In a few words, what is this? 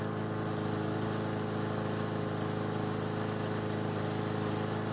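lawn mower engine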